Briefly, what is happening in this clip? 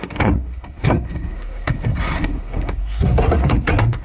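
Hard plastic interior trim panel in the rear of a Toyota FJ Cruiser being pulled and worked loose from its clips by hand: irregular clicks, knocks and rustling of plastic.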